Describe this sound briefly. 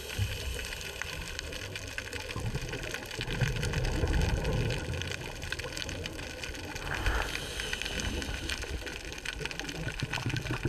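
Underwater sound picked up through a camera's waterproof housing: a muffled rushing.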